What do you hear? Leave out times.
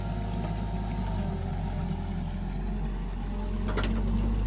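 JCB tracked excavator's diesel engine running as it digs mud from a canal, its note swelling and easing with the work, with a few sharp clanks and knocks from the bucket and arm.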